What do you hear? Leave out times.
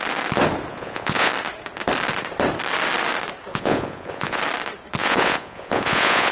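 Lesli Chain Smoker firework cake firing shot after shot.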